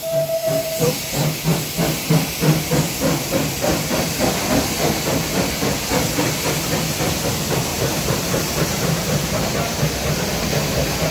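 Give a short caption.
Steam locomotives of the Lancashire and Yorkshire Railway. First a loud, steady hiss of steam from the cylinder drain cocks.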